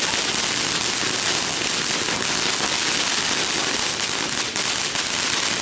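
Several ground fountain fireworks spraying sparks at once: a steady, loud hiss with dense crackling throughout, and one sharper crack about four and a half seconds in.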